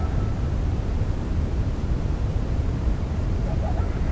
SMIP RANCH, D.R.A.P., San Mateo County, CA, USA - Coyotes at Night
Coyotes at night